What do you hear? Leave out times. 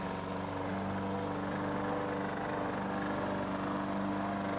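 Walk-behind gas push lawn mower pull-started.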